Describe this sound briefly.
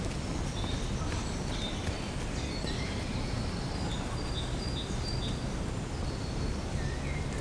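Woodland birds singing and calling, short chirps and whistled notes throughout, over a faint low steady hum.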